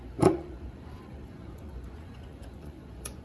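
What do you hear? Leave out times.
Awl punching pilot holes into the wood board through a cabinet hinge's screw holes.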